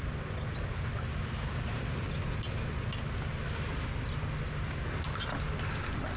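Steady low outdoor rumble, with a few short clicks and taps in the second half as fishing rods and a spinning reel are picked up and handled.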